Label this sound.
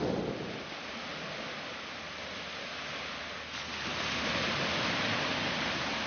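surf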